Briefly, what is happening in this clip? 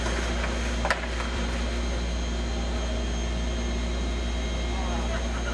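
A steady, loud low hum.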